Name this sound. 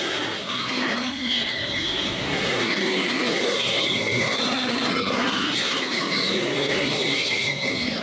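car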